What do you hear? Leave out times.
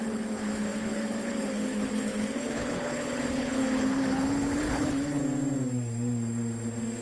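Quadcopter's Emax 2204 brushless motors spinning 6045 propellers, heard from the onboard camera: a loud buzzing whine that rises and falls in pitch with the throttle.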